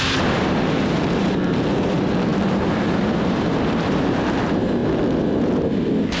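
Superbike engine running hard at road speed, its note drifting up and down, under heavy wind buffeting on the microphone, with a brief lift-off about five and a half seconds in.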